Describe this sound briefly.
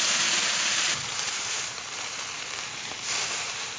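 Sauced yakisoba noodles and vegetables sizzling steadily in a frying pan as they are tossed with chopsticks.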